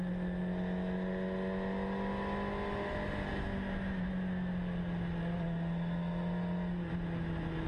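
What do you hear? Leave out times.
Suzuki GSX-R 750's inline-four engine through a Mivv GP aftermarket exhaust, heard from on the bike.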